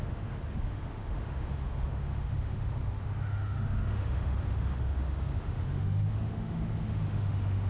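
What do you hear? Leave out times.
Road traffic passing: a steady low engine hum from cars and motorbikes that swells as vehicles go by.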